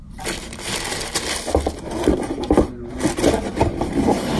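Tissue paper crinkling and rustling as a packed gift box is unwrapped and handled, with a couple of soft knocks from the cardboard box about one and a half to two and a half seconds in.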